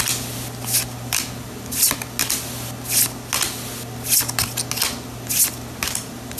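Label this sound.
trading cards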